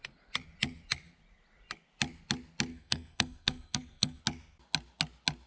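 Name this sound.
wood chopping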